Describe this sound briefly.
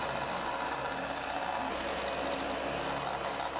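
Electric whisk running steadily as it whips egg yolk and egg white together into the egg-coffee foam.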